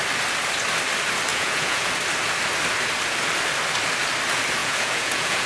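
Steady rain falling, an even continuous hiss with no break.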